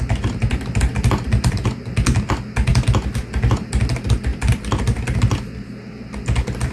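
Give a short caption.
Fast continuous typing on a Varo V87 mechanical keyboard with Varo Silent White 35 g linear switches, whose built-in dampeners soften each keystroke. The keystrokes come in a dense stream with a few short pauses.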